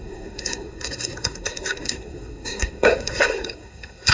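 Small clicks and scratches of a plastic garage door remote case being handled, then a single sharp click near the end as its steel visor clip is pushed onto the back of the case.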